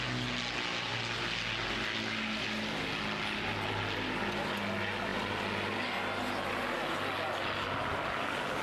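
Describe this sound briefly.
Avro Lancaster bomber flying past with its four Rolls-Royce Merlin piston engines and propellers droning loudly and steadily.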